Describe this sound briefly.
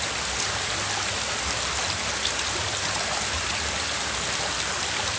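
Steady rush of a small stream running over rocks into a pool, an even hiss of moving water without a break.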